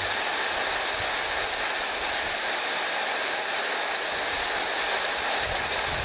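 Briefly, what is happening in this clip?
Heavy thunderstorm rain pouring down, a steady loud rush, with strong wind gusting against the microphone in irregular low buffets.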